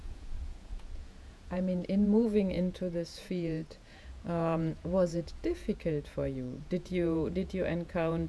Sinazongwe Primary School, Sinazongwe, Zambia - Im Patience Kabuku at Zongwe FM...
We are sitting together with Patience Kabuku in the shade of one of the doorways to a classroom at Sinazonwe Primary School. The door to Zongwe FM studio is just across the yard from us. It’s Saturday afternoon; you’ll hear the singing from church congregations somewhere nearby. A match at the football pitch is due; occasionally, a motorcycle-taxi crosses the school grounds and interrupts our conversation for a moment. Patience is one of the youth volunteers at Zongwe FM community radio. After completing her secondary schooling in 2014, she started joining the activities at Zongwe, she tells us....
The recording forms part of THE WOMEN SING AT BOTH SIDES OF THE ZAMBEZI, an audio archive of life-story-telling by African women.